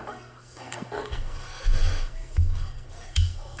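Handling noise of a Brous Blades Division folding knife being picked up off a rubber mat and turned in the hand: light rubbing and three dull low thumps in the second half.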